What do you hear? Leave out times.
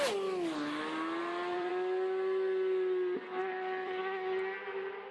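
Racing motorcycle passing flat out.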